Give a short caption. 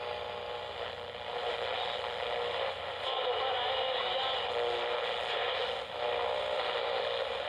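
Radio-station intro sound with a thin, radio-speaker quality: a steady noisy wash with a few held tones, ending abruptly.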